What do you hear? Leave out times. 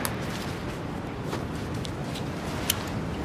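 Steady background noise with a few brief, sharp clicks, about three, spread through it.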